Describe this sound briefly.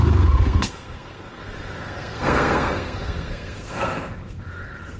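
Single-cylinder four-stroke engine of a 2017 Kawasaki KLX250 with a 363 cc big-bore kit and full aftermarket exhaust, revving up and down repeatedly as the bike picks slowly over riverbed rocks.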